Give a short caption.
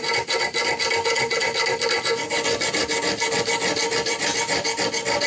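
Flat hand file scraping back and forth across the rusty steel shank of a 1940s Irwin screwdriver in quick, steady strokes, breaking off briefly a few times after the midpoint.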